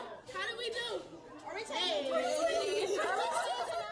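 Several girls' voices talking loudly over one another in overlapping chatter.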